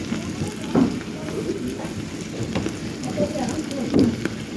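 Diced potatoes frying in oil in a covered pan with a glass lid: a steady, muted sizzle with faint crackles. Two brief louder sounds come through, about a second in and near the end.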